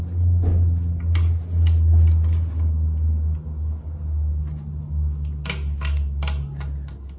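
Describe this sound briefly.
Scattered light metallic clicks and taps of a tool and parts against the aluminium transmission case as a servo's snap ring is worked out of its groove in a Chrysler A-904 automatic transmission.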